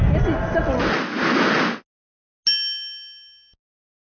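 Market noise with voices, then a rush of noise that swells and cuts off abruptly about halfway through. After a moment of silence, a single bright chime strikes and rings out over about a second: the chime of a channel logo intro.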